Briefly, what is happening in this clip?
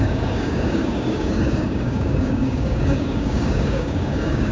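Intermodal freight train's double-stack container cars and trailer flatcars rolling past: a steady rumble of steel wheels on rail with clickety-clack over the rail joints.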